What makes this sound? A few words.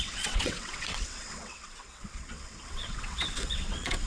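canoe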